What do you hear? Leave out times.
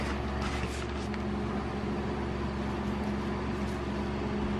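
Steady mechanical hum with a few fixed low tones, like a running fan or motor.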